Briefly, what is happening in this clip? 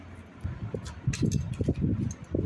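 Handling noise from plastic-wrapped cloth suit packs being moved by hand: faint crinkly clicks over a low hum.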